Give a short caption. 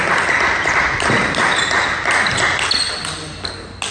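A table tennis ball struck with a sharp ping.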